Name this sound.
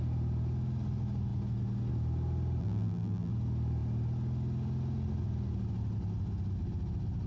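car engine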